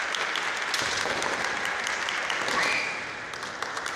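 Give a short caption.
Audience applause.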